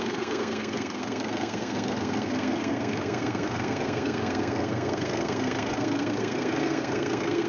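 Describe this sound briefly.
Engine of a tracked all-season floating motorized tow running steadily as it drives across a bog.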